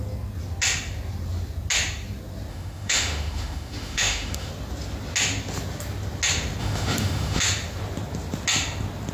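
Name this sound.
metronome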